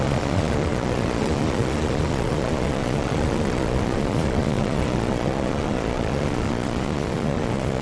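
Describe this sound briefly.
Ocean storm sound: heavy, large waves and high wind blending into one deep, steady rushing noise.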